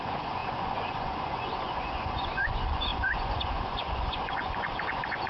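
Frog chorus on a river marsh, a steady massed din, with scattered bird chirps. Two short calls stand out a little after two and a half seconds in, and near the end comes a quick run of about nine short calls, about eight a second.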